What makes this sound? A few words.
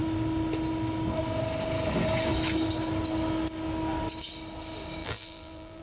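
tube bending machine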